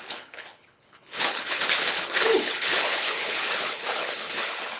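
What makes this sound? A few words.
plastic bag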